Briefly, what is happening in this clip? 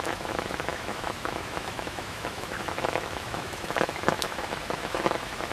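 Steady rain falling.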